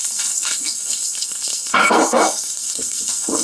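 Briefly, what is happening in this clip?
Olive oil sizzling in a hot cast-iron skillet left with browned bits from searing meat: a steady hiss with many small crackles and pops.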